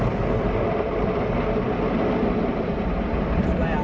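Automatic car wash working over the car, heard from inside the cabin: a steady rushing noise of water spray and wash machinery on the body and windows.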